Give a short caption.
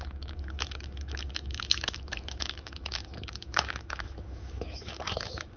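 Foil wrapper of a Pokémon booster pack crinkled and crackled in the hands as it is worked at to tear it open, a run of irregular crackles, denser in a few clusters, over a low steady hum.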